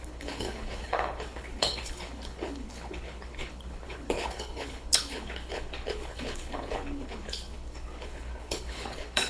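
Metal forks and spoons clinking and scraping against plates as several people eat rice pilaf, with irregular light clicks throughout.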